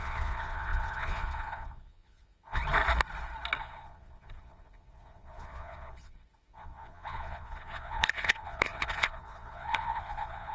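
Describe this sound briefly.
Axial SCX10 RC crawler's electric motor and gears whining as it drives through shallow floodwater and wet leaf litter, heard from a camera mounted on the truck, with water splashing and scraping at the wheels.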